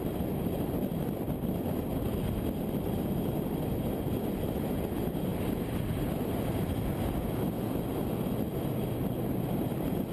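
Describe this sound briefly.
Steady rush of wind and road noise from a vehicle cruising at highway speed, with wind buffeting the microphone. It holds an even, unchanging level throughout.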